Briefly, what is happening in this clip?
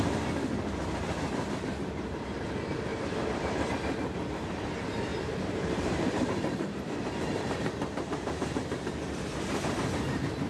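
Diesel freight locomotive's Nathan K5HL five-chime horn blowing the long, long, short, long grade-crossing signal as the train approaches.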